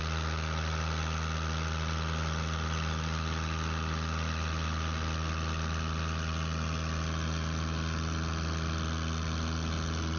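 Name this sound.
airplane engine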